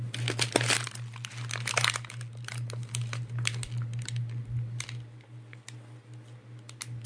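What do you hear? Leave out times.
Plastic toy packaging crinkling and rustling in several long bursts as it is handled and unwrapped, with some tearing. It thins out to scattered small crackles in the later part. A steady low hum runs underneath.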